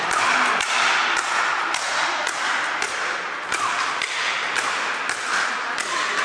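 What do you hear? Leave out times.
Speed-ball rally.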